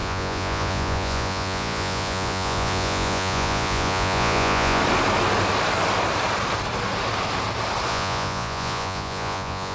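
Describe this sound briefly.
Heavy diesel lorries passing on a wet street: engines running low and tyres hissing on the wet road.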